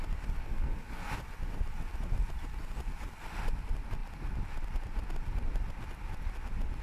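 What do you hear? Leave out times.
Wind buffeting the microphone of a camera moving with a road bike at speed, over a steady low rumble of road noise.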